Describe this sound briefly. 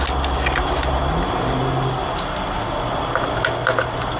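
Scattered small metallic clinks and taps of bolts, washers and nuts being handled and fitted as a plywood bulkhead plate is bolted onto a lathe chuck fixture, over a faint low hum.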